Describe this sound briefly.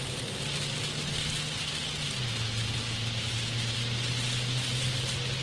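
Inside a car driving in heavy rain: a steady hiss of rain and spray on the windscreen and body.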